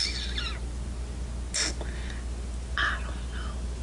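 A woman's hushed, breathy voice slowly drawing out three words, with long pauses between them. Under it runs a steady low hum.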